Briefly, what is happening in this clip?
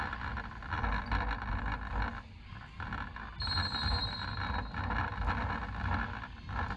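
Echoing indoor sports-hall ambience with a heavy low rumble and a steady wash of distant crowd and player noise.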